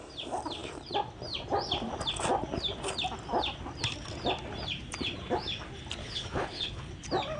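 Chickens calling nearby: a steady string of short, high, falling peeps, two or three a second, with close chewing and slurping sounds mixed in.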